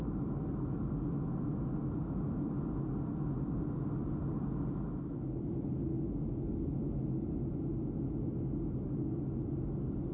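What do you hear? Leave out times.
Steady cabin drone inside a Boeing 737-800 in flight: a low rumble of engine and airflow noise.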